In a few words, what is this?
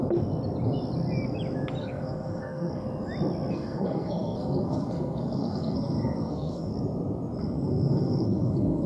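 thunder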